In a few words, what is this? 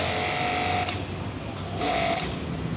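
pressure washer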